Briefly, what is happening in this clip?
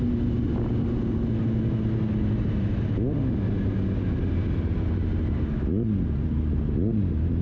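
Kawasaki Ninja ZX-10R's inline-four engine heard from on board while riding.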